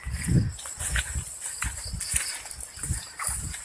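Footsteps walking over grass and soft ground, irregular low thumps with rustling from the handheld camera.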